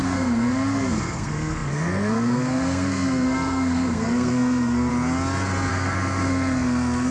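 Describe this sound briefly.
Ski-Doo Freeride 850 Turbo two-stroke snowmobile engine running under throttle, its note rising and falling over and over as the rider works the throttle.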